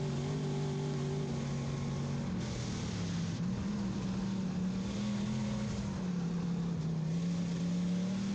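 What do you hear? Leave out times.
Thunder Car race car engine running hard under racing load, heard from inside the cockpit, loud and continuous. Its pitch rises and falls as the throttle changes.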